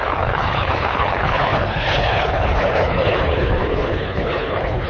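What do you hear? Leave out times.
Southwest Airlines Boeing 737's twin jet engines at takeoff power as the airliner lifts off and climbs away.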